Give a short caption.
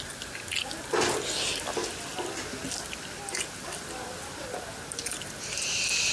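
Hand-eating sounds: fingers mixing and squeezing soft flattened-rice pulao on a clay plate, with faint chewing and scattered small clicks.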